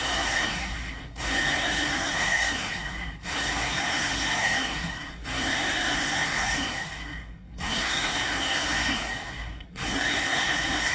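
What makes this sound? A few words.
knife sharpener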